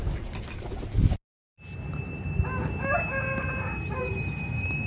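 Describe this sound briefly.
Pigeons' wings flapping as the plosur pigeons fly in to the loft.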